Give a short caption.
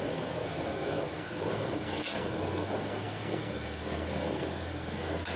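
Metal spatula scraping and clinking against a steel wok made from a plow disc as vegetables are stir-fried, about five sharp strokes spread out over a steady hiss of cooking.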